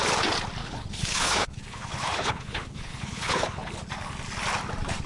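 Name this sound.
water splashing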